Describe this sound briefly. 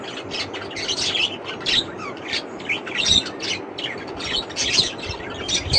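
Pet parrots in an aviary, budgerigars and a cockatiel, chirping: many quick, high chirps in rapid clusters.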